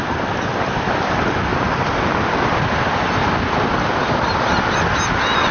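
Steady wind noise on the microphone of an action camera riding along on a moving bicycle. About four seconds in, a few short high bird chirps sound over it.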